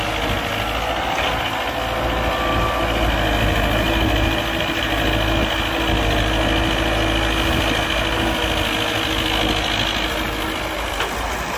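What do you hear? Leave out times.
Heavy diesel engines of an excavator and dump truck running steadily with a deep rumble.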